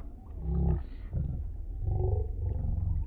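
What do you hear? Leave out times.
Slowed-down slow-motion audio: the sound from the boat is pitched down into deep, drawn-out low rumbles, about four of them, muffled with almost no treble.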